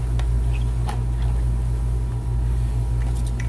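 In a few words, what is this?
screwdriver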